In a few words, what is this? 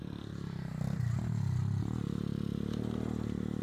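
pit bike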